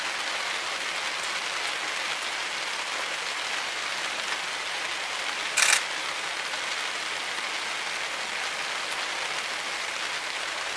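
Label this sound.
rain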